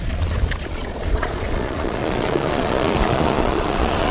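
Shallow surf washing up the sand around a landed shark, with wind buffeting the microphone. The wash thickens and grows louder from about two seconds in.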